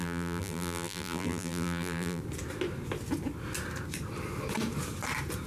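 Small plastic food containers being handled, with a lid prised off: a scatter of light plastic clicks and knocks, the sharpest about three-quarters of the way through.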